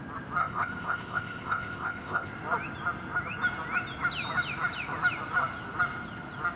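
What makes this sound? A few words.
goose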